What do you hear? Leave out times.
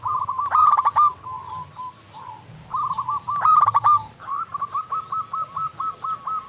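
Zebra dove (perkutut) singing.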